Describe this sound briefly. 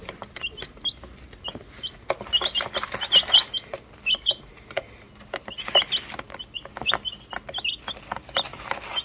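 Barnyard-mix chicks peeping.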